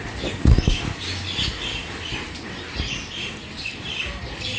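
Small birds chirping in short repeated calls, with two dull low thumps close together about a second in.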